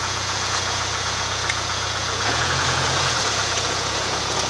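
An SUV's engine running steadily at low revs, revving up briefly about halfway through and then settling back.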